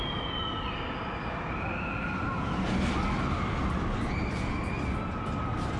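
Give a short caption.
Drawn-out screams that rise and fall in pitch, from people on amusement park rides, over a steady din of crowd and ride machinery.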